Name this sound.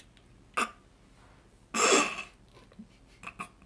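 human voice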